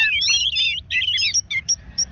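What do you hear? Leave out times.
Orange-headed thrush singing: rapid, varied warbling and chirping phrases broken by short pauses, over a steady low hum.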